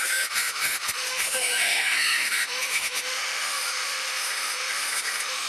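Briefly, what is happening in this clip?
Electric angle grinder running with a steady motor whine, its disc grinding rusty steel.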